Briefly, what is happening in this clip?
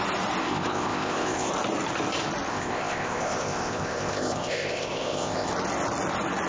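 Oxy-acetylene brazing torch flame hissing steadily as it heats copper pipe. The flame is set loud, which on this torch means hot, the setting needed for this larger copper line.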